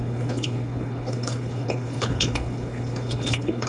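Close-up chewing of a mouthful of raw fermented skate: soft, wet, irregular clicks and squishes, over a steady low hum.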